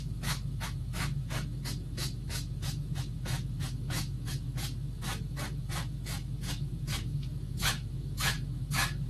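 Bristle paintbrush stroking back and forth across an oil-painted canvas: faint, scratchy swishes at an even pace of about three a second, over a low steady hum.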